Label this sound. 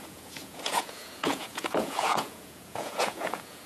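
paper rustling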